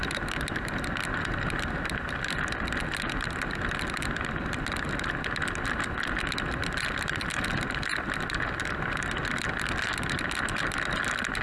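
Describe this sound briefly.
Onboard sound of a 1998 BMW R850R motorcycle riding in the rain.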